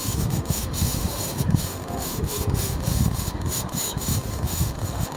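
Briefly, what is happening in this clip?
Spinning reel working under the strain of a hooked fish, giving a fast, irregular rasping clatter of clicks.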